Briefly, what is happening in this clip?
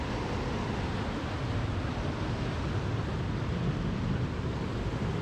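Steady rushing noise of wind on the microphone and moving water, even throughout with no distinct events.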